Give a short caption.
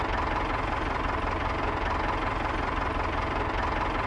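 Tractor engine idling steadily with a fast, even knocking chug.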